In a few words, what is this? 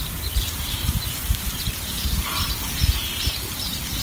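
birds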